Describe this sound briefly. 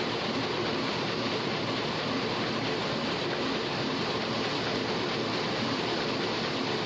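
Single-colour Heidelberg offset printing press running: a steady, unbroken mechanical noise from its turning rollers and moving parts.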